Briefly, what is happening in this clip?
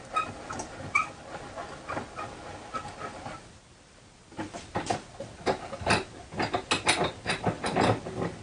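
Scattered knocks, clicks and light metallic clinks of tools and objects being handled and moved around a wooden workbench.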